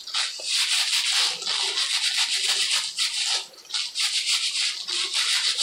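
Hands in thin plastic gloves rubbing hair bleach into wet hair and scalp: a quick run of scratchy rubbing strokes, with a short pause about three and a half seconds in.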